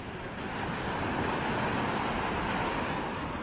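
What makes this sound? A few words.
surf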